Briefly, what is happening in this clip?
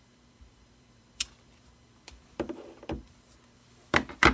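Stamping supplies, a clear acrylic stamp block and ink pad, being handled and set down on a tabletop.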